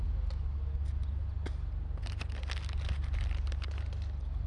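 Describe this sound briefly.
Airsoft gas pistols and shotguns firing in sharp, scattered shots at irregular intervals.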